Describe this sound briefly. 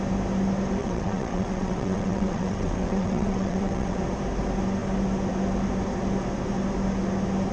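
Reach-in cooler's refrigeration system running: a steady machine hum with one strong low tone, from its fans and compressor.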